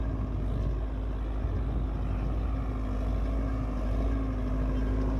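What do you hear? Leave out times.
Sonalika Tiger 55 DI tractor's diesel engine running steadily under load while pulling a spring-tine cultivator through the soil.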